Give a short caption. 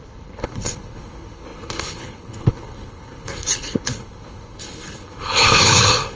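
Tarot cards being handled and laid out on a table: soft rustles, slides and light taps.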